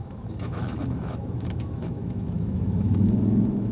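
Car engine and road noise heard from inside the cabin, a low rumble that grows steadily louder over the first three seconds as the car picks up speed.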